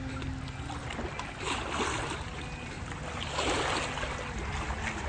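Small waves lapping and splashing against shoreline rocks over a steady low wind rumble on the microphone, with two louder splashes about one and a half and three and a half seconds in.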